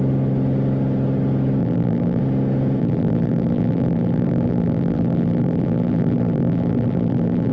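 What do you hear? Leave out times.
Steady drone of a Beechcraft Bonanza's piston engine and propeller in the cockpit at climb power, holding an even pitch while the aircraft climbs.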